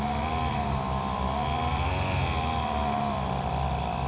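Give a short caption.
Petrol strimmer engine running at a steady working speed, its pitch wavering gently up and down.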